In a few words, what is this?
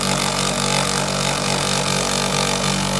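pump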